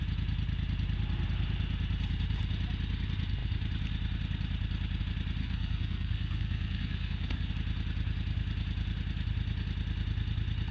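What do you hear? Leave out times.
Quad bike (ATV) engine idling steadily.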